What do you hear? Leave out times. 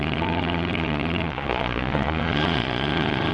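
Motorcycle engine running steadily on the move, with wind noise.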